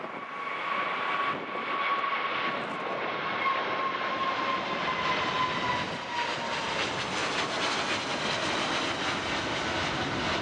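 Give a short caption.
Turbofan engines of a twin-engine jet airliner at takeoff thrust, a steady roar that grows louder as it climbs out overhead. A whine through the roar slowly drops in pitch as the aircraft passes.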